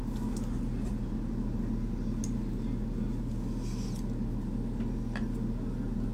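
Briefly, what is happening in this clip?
Steady low room hum with a few faint, light ticks.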